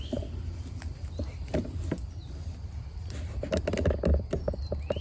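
Footsteps crunching on dry leaves and soil, a scatter of crisp crunches that bunch into a quick run about three and a half seconds in, with one sharp crunch near the end.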